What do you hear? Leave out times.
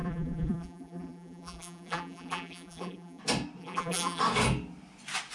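Scattered knocks, clicks and clatter of tools and metal parts being handled at a workbench.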